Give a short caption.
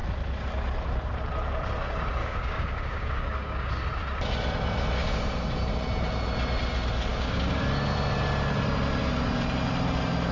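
A steady low diesel engine rumble close by.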